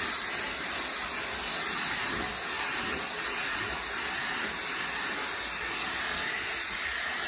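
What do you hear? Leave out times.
Cordless drill running a brush attachment, the bristles scrubbing lathered fabric cleaner into a cloth car seat with a steady whirring scrub. This is the agitation stage of the cleaning, before the seat is extracted.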